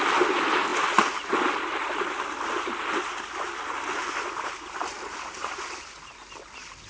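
Water splashing and sloshing as a young African elephant wades through a muddy waterhole and steps out onto the bank, with a few sharper splashes early on; the splashing dies away over the last couple of seconds.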